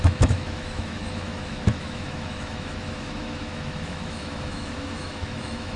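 A few computer-keyboard key clicks in the first half-second as a password is typed, then a single click about two seconds in. Underneath is a steady low background rumble with a faint constant tone.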